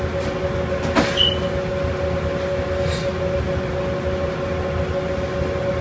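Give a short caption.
Steady machine hum, two held tones over a low rumble.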